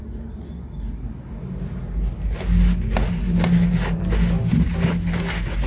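Irregular metallic clicks and scraping of small parts being handled, starting about two and a half seconds in, as the bearing race is threaded onto a screw-on bicycle freewheel.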